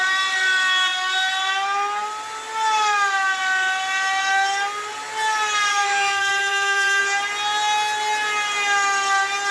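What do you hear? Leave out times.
Benchtop router table motor whining at high speed as a quarter-inch straight bit cuts a groove along a board, the pitch wavering slightly as the bit loads and unloads.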